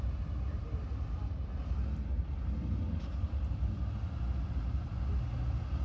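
Lifted mud truck's engine running steadily with a heavy low rumble as the truck wades slowly through deep muddy water on tractor tires.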